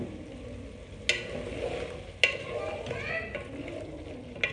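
Wooden spoon stirring pressure-cooked beef and its broth in a metal pressure cooker pot, knocking sharply against the pot three times.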